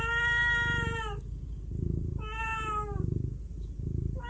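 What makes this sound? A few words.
cat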